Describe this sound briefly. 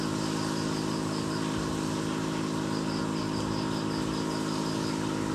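Steady mechanical hum of an aquarium air pump feeding the bubbling air line.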